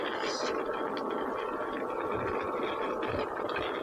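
Begode S22 electric unicycle rolling slowly on a gravel path: quiet, steady tyre noise on grit with a faint steady whine and a few small ticks.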